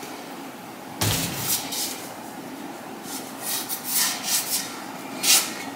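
Objects being handled on a workbench: a dull thump about a second in, then a scattered run of short clicks and knocks.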